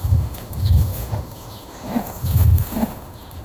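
A horse chewing a mouthful of hand-fed grass close to the microphone: crisp crunches a little under a second apart, with two louder low puffs about a second and two and a half seconds in.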